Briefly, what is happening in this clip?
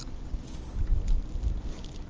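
Handling sounds of a feeder rod and reel being cast out with a bomb rig.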